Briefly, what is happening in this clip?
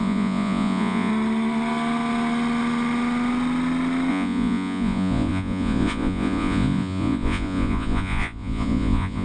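MV Agusta F3 800's three-cylinder engine running at high revs at speed.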